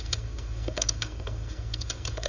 Sound effects > Objects / House appliances
Clicking and clacking of keyboard typing